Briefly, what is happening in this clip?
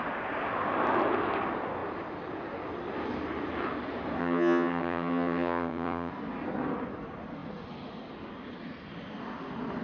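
Dassault Rafale B fighter's twin turbofan engines heard from the ground during a display.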